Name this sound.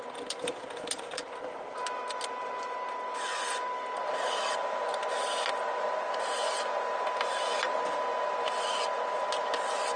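furniture assembly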